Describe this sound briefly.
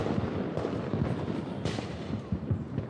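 Fireworks going off.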